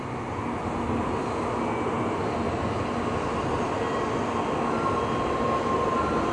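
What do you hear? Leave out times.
Tokaido Shinkansen train running into the station.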